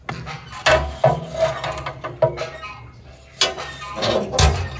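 Metal clanks and scrapes as a baking tray is slid into a wood-burning stove's oven and the stove's metal door is handled: a handful of sharp knocks with a short metallic ring, the loudest near the end.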